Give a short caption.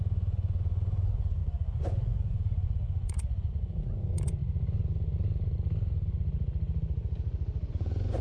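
Suzuki GSX250 motorcycle engine running as the bike is ridden, a steady low rumble with a few sharp clicks and knocks along the way.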